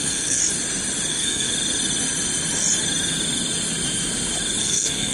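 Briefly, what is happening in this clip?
Night-time insect chorus: a steady high buzz of crickets, with a pulsing trill that comes and goes.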